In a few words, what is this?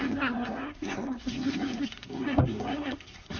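cat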